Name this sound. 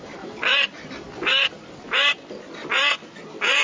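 bird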